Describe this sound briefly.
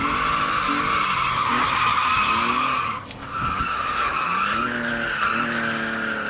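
Car drifting, heard from inside the cabin: tyres squeal in four long stretches with short breaks between them, over the engine revving up and down.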